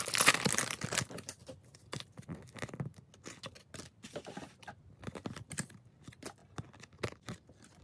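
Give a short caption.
A 1993-94 Skybox trading card pack's wrapper being torn open by hand.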